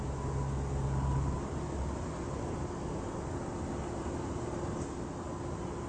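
Road traffic noise: a steady roar with a passing vehicle's low engine hum that fades out about one and a half seconds in.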